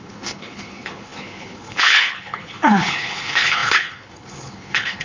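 A shallow dish knocking and scraping on a tiled floor in a few short clatters, with a brief squeal that falls in pitch and a sharp click.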